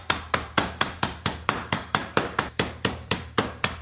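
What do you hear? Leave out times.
Biscuits in a zip-top plastic bag being pounded with a stainless rolling pin on a folded cloth.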